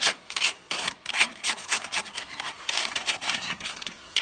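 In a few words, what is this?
glass tapping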